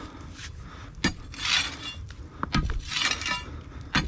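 A metal digging tool strikes hard, stony soil three times, about a second and a half apart. Each sharp strike is followed by a short rustle of loose earth and stones breaking away.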